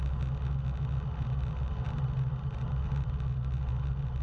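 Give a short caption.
Wind rushing over the microphone of a bike-mounted action camera at racing speed: a loud, steady low rumble.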